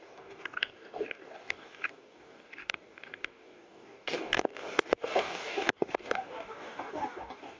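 Water splashing and sloshing right at the microphone as the camera rides at the surface of a waterfall pool: scattered drips and plops at first, then a louder rush of falling spray from a little under halfway, briefly cutting out a couple of times.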